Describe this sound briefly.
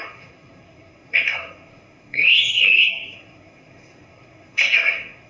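Rose-ringed (Indian ringneck) parakeet calling repeatedly.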